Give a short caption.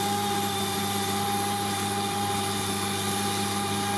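CAT machine with a Contant snowblower running steadily under load, a constant engine drone with a steady whine above it while the auger chews through a snowbank.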